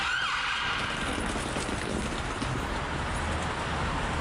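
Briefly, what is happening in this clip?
Emergency vehicle siren.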